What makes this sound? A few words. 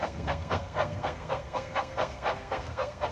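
toy train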